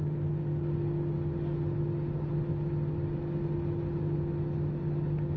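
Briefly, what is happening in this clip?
Airliner cabin noise while taxiing: the jet engines run at taxi power with a steady hum through the cabin.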